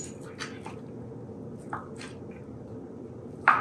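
Kitchen knife cutting cooked rotisserie chicken on a wooden cutting board: a few irregular knocks of the blade on the board, the loudest near the end, with soft squishy sounds of the meat over a steady low hum.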